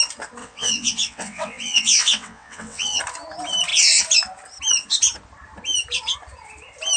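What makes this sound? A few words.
dove chick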